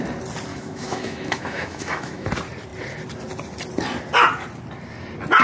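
A dog barking twice, two short barks about a second apart in the second half, over small handling clicks.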